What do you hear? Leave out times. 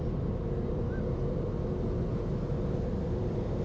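Steady in-flight cabin noise of an Airbus A330-900neo heard from a window seat.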